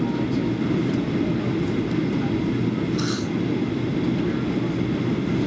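Steady cabin roar of an Alaska Airlines Boeing 737-800 in descent, its CFM56-7B turbofans and the airflow heard from a window seat inside the cabin. A brief hiss cuts in about three seconds in.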